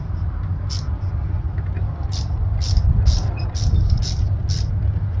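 Small ratchet wrench clicking in short strokes, roughly two a second, as a nut on a battery cable terminal stud is tightened.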